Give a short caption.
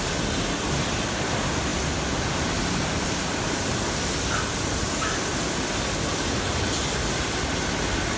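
Steady rushing noise of a large cattle shed, with its many ceiling fans running. A faint thin whine rises a little in the later part.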